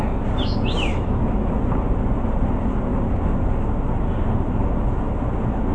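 Steady low hum of room noise, with two brief high chirps falling in pitch about a second in.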